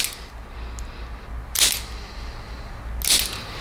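Hand-held spring-loaded chiropractic adjusting instrument firing against the side of the foot. It gives three sharp clicks: one at the start, one about two seconds in and one a second and a half later.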